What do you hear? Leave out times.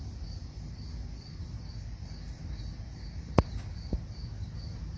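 A faint, steady, high-pitched insect trill with a regular pulsing, over low background rumble.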